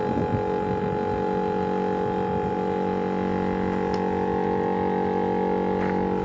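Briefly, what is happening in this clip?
Air compressor running with a steady droning hum, starting abruptly, while a van tyre is pumped up at its valve to bring the air pressure level with the other tyres.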